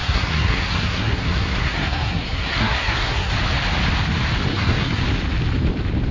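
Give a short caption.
Wind rushing over the microphone of a mountain bike ride down a forest trail, mixed with tyres rolling over dry leaves and dirt and the bike rattling.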